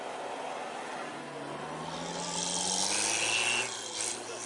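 UAZ off-roader's engine revving, its pitch rising steadily, while its tyres churn through deep snow with a loud hissing scrape. The scrape peaks about three seconds in and drops off sharply a little later.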